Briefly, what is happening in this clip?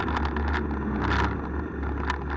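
Motorcycle engine running under way, its pitch rising and falling with the throttle through the bends, over a steady rush of wind on the microphone.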